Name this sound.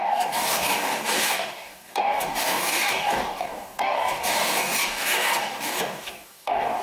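hand plane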